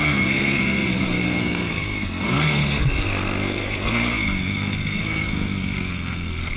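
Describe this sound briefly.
Supermoto racing motorcycle's engine heard from an onboard camera, its revs repeatedly climbing and dropping under hard acceleration and shifting.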